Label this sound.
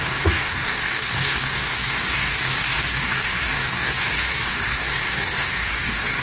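frying pan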